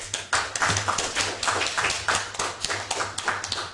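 A small group of people applauding, the claps thinning out near the end.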